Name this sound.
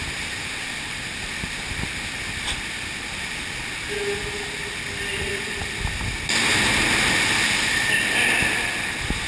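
splash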